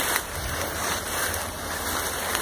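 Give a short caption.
Footsteps and rustling through dense undergrowth and leaf litter, with a few sharp snaps of twigs.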